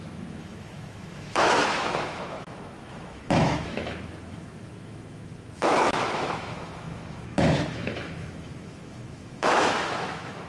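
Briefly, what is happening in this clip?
Roman candle firing stars one at a time.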